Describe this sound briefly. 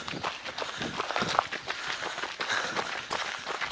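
Running footsteps on a dirt trail, heard as a run of irregular thuds and crackles, with the handheld camera knocking and rubbing as it jolts along.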